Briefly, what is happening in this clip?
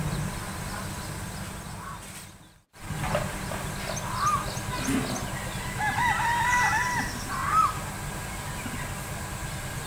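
A rooster crowing and birds calling in a village morning.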